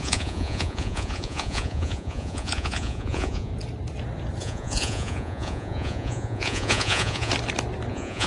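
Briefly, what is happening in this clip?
Potato chip bag crinkling in irregular bursts as it is handled, with chips being crunched.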